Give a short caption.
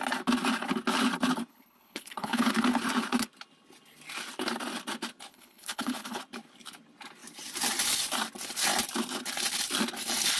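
Paper, foil and cardboard rustling and scraping as crumpled paper and foil are packed into a cardboard box lined with paper egg cartons. The noise comes and goes with short pauses.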